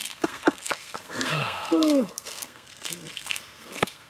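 A man's voice making sounds without words: a breathy exhale, then a loud falling 'oh' about two seconds in, among scattered small clicks and crinkles.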